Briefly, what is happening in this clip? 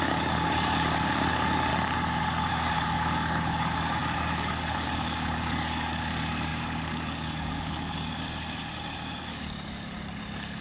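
Single-engine light aircraft's piston engine and propeller running steadily at low, taxiing power.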